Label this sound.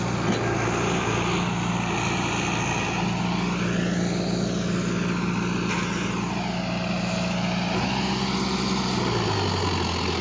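tractor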